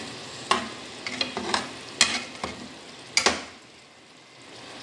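Metal tongs stirring sliced mushrooms in a frying pan, clinking and scraping irregularly against the pan over the steady sizzle of the simmering pan juices. The stirring stops about three and a half seconds in, leaving the sizzle.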